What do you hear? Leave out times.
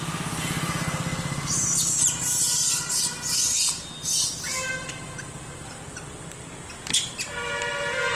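Road traffic passing close by.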